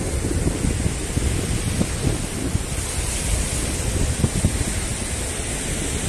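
Wind buffeting the microphone in uneven gusts, over a steady hiss of surf breaking on a sandy beach.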